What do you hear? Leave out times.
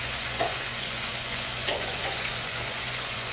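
Sliced bitter gourd (ampalaya) sizzling as it stir-fries in a frying pan, with a steady hiss of frying.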